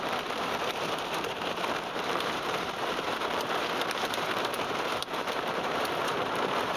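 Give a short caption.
Heavy rain pelting a car's windshield and roof, heard from inside the car: a steady, dense patter of drop impacts.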